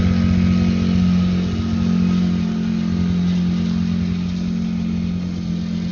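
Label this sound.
ATV engine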